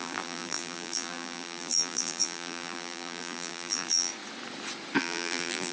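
A cat's metal collar tag clinking in short jingles as she is scratched under the chin: a single clink about a second in, a quick cluster near two seconds and another near four. A soft rustle of fur and movement follows near the end, over a faint steady hum.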